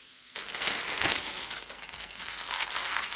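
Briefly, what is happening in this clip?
Plastic bag crinkling and rustling as it is handled.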